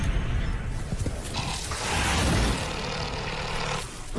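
Honey badger digging at a burrow in sandy soil, its claws scraping and scattering earth: a loud, rough scrabbling noise with a heavy low rumble that drops off briefly near the end.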